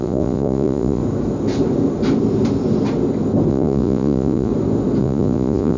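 ES2G Lastochka electric multiple unit running along the track, heard from inside its cab: a steady low rumble, with a few faint high ticks about one to three seconds in.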